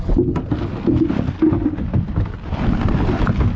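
Rumbling, crackling handling noise with scattered knocks as gear on a small boat is moved about, and wind buffeting the microphone.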